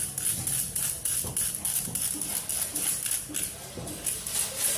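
Knife blade scraping the scales off a flathead fish on a wooden chopping block: quick, repeated rasping strokes, about three or four a second.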